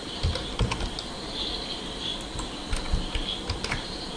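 Computer keyboard keystrokes: a few scattered, irregular clicks, the clearest in the first second, over a faint steady hiss.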